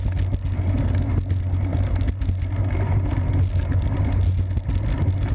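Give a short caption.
Loud, steady low rumble of wind and road vibration picked up by a GoPro camera in its housing on a moving bicycle's seat post.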